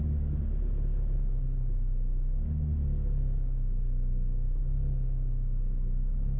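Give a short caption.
McLaren 765LT's twin-turbo V8 running at low speed, heard from inside the cabin.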